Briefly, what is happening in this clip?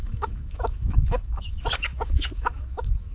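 Chickens clucking, with a few short, higher calls now and then, over a low rumbling noise that swells at times.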